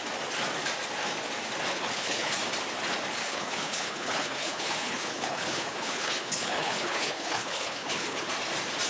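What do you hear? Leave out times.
A row of antique hopper-cooled stationary gas engines with heavy flywheels running together: a dense, loud, irregular clatter of pops and clicks.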